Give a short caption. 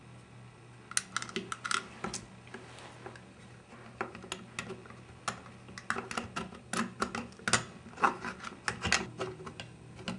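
Irregular light clicks, taps and scrapes of small parts being worked inside the open metal body of a Bolex D8L 8mm film camera as its horizontal gear is pushed into place and the plate refitted.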